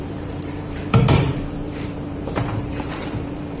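A single short knock about a second in, an object set down on a wooden tabletop, over a faint steady hum.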